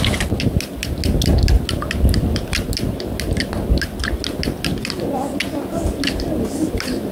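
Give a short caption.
A fork beating eggs in a small plastic bowl, its tines clicking quickly and unevenly against the bowl's sides.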